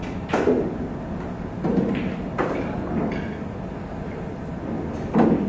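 Four dull knocks over a steady murmur of background noise, the loudest about half a second in and near the end, with two lighter ones between.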